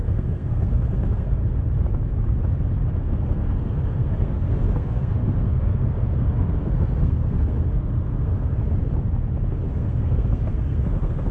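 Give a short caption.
Kymco's engine running steadily while under way, heard as a steady low rumble.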